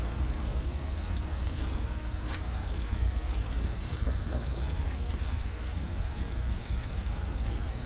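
Steady high-pitched insect drone, over a low wind rumble on the microphone, with a sharp click nearly two and a half seconds in.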